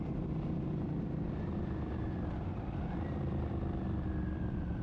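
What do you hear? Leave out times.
1983 Honda CX650's V-twin engine running under way, its note dipping and climbing several times with throttle and gear changes, with a high transmission whine over it.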